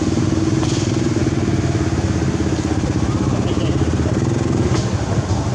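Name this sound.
engine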